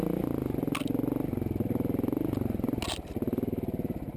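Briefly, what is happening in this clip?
Trials motorcycle engine revving up and down in short bursts as the bike picks its way over a rocky trail, with a few sharp knocks along the way.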